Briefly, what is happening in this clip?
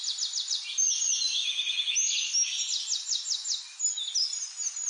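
Forest songbirds singing.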